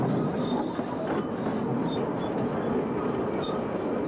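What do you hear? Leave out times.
Narrow-gauge railway carriage running along the track: a steady rumble and clatter of wheels on rail, with the wheel flanges squealing in thin, high, steady tones on the curve through the first part of the ride.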